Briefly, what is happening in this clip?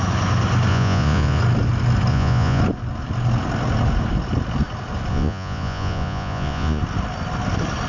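2007 Ford F550 Super Duty's 6.0-litre V8 turbo diesel running as the truck drives slowly across the lot.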